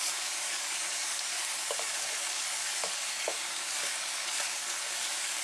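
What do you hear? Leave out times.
Pieces of deer meat frying in hot oil in a large pan: a steady sizzle with a few small pops scattered through, the meat nearly done.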